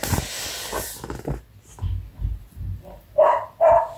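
A paper page of a picture book being turned, a rustle in the first second. Near the end, a few short barks from dogs in the background.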